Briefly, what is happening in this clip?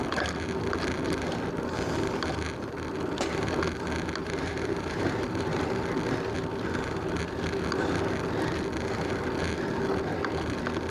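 Bicycle rolling along a paved road: steady tyre and road noise with a low hum, broken by frequent sharp clicks and rattles from bumps.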